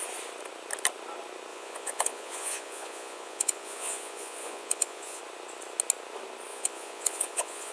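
Computer mouse and keyboard clicks: single clicks scattered throughout, with a quick run of key presses near the end.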